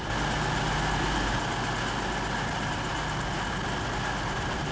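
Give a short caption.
Diesel train engine running loud and steady.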